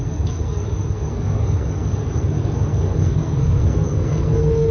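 Crickets chirping in a steady pulsing rhythm over the low rumble of an approaching diesel locomotive, which grows louder. Near the end the locomotive's horn begins to sound, one steady note.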